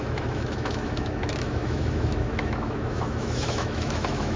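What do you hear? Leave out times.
1994 Ford F-350 pickup's engine running steadily as the truck moves off slowly, heard from inside the cab.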